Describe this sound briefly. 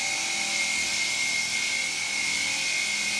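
Water-cooled diamond circular saw blade of a CNC stone profiling machine cutting along a granite slab, with a steady high-pitched whine over a constant hiss of blade and spray.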